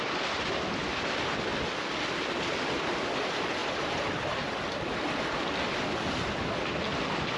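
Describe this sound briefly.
Sea water rushing and splashing along the hull of a Leopard 45 sailing catamaran under sail, with wind buffeting the microphone.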